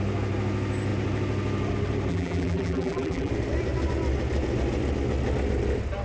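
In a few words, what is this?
truck engine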